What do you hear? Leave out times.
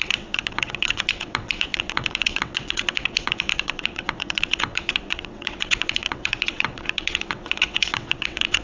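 Steady, fast typing on a mechanical keyboard: a Geonworks Frog board with lubed Alpaca v2 linear switches on an aluminum plate, giving a dense run of sharp keystroke clacks.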